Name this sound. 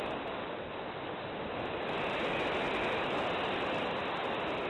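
wind noise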